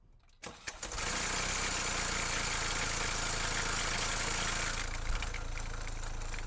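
Mercedes OM651 four-cylinder diesel cold-starting: a brief crank, then the engine catches with a very loud rattle for about four seconds before settling to a quieter, steady idle. The start-up rattle is the sign of a loose timing chain.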